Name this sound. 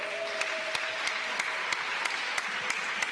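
applause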